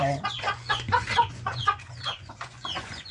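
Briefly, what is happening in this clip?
A flock of chickens clucking, with many short calls overlapping.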